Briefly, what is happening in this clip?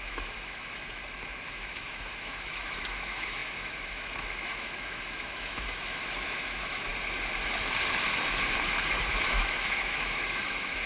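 Whitewater of a class 3-4 rapid rushing past a kayak.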